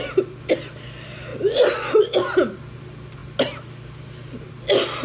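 A woman coughing in three fits of several quick, harsh coughs: a bit of chili pepper from 2x spicy ramen has caught in the back of her throat.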